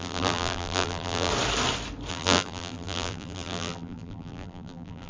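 A shipping bag rustling and crinkling as it is handled and turned over, with one brief louder crackle midway. The handling grows fainter for the last couple of seconds.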